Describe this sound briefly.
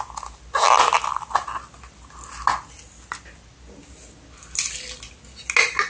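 A small plastic snap-lid case being handled: a few sharp plastic clicks and snaps as its lid is worked, with brief rustling and rattling of small confetti pieces.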